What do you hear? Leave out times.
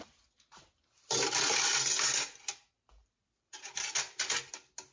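Dishes, glasses and mugs clinking as they are set down one after another.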